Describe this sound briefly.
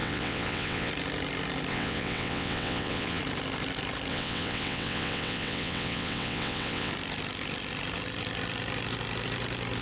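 Vintage tractor engine running hard under load as it pulls a weight-transfer sled.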